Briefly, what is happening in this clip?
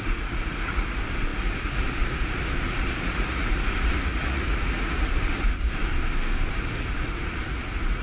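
Onboard sound of an electric RC plane in flight.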